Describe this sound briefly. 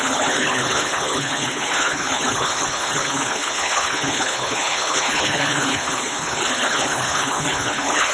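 Upright vacuum cleaner running over a rug.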